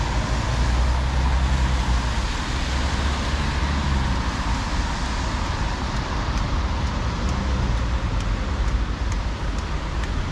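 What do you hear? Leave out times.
City street traffic noise: a steady low rumble of cars and other road vehicles.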